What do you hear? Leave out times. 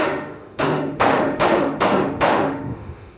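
Hammer striking a steel rod against a bench vise to straighten it.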